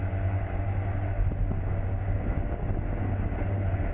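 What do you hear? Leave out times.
Steady drone of the T580 model aircraft's motor and rotor, picked up by its onboard camera, with wind rushing over the microphone.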